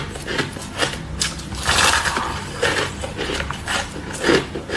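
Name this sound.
ice eating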